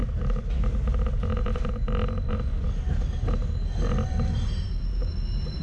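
Schindler Waggon Be 4/6 tram running, heard from inside the car: a steady low rumble with rattling and clatter of the wheels over the track. A thin high whine comes in about three and a half seconds in.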